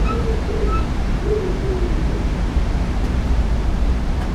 Soundscapes > Nature
An early morning recording from my back garden.